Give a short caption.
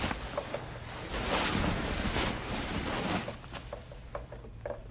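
Irregular soft scratching and clicking inside the walls of a wooden house, the sound of termites eating into the timber.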